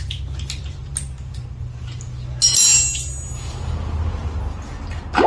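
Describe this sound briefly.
Light clicks of tools on the engine.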